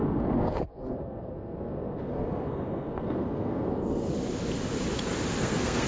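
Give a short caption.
Whitewater rapids at high flow, a continuous loud roar of rushing, crashing water close around a kayak and its camera microphone.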